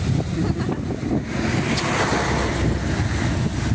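Strong wind buffeting the microphone over heavy surf breaking and washing ashore, the hiss of the surf swelling up in the middle.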